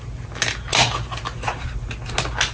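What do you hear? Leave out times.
Plastic packaging and bubble wrap being handled.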